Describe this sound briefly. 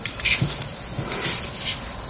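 Rough Rider pocket knife blade slicing and paring eastern white pine by hand: scattered, irregular short cutting clicks as wood is taken away up to a carved line.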